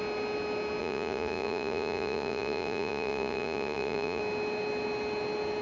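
Electric air pump of an inflatable air mattress running with a steady, even hum while inflating the mattress.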